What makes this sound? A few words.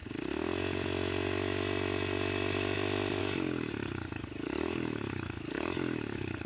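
motorcycle engine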